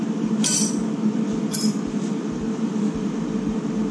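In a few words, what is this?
sheet metal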